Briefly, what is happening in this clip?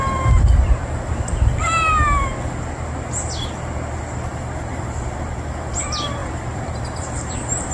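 A cat meowing for food.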